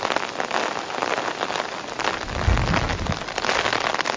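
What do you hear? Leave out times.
Steady heavy typhoon rain pouring down. A few gusts of wind thump on the microphone.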